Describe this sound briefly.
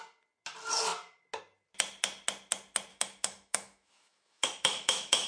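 Small hammer peening the steel pins of a pocket knife's liners on a vise anvil.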